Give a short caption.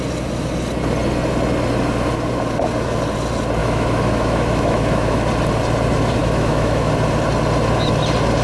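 Scania semi-truck's diesel engine running steadily as it drives along a dirt road, growing louder as it comes closer.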